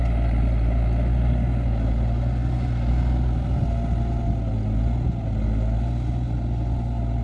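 Engine of a rice harvester converted into a paddy tiller, running steadily under load as the machine churns through flooded mud. A faint wavering whine rises over it around the middle.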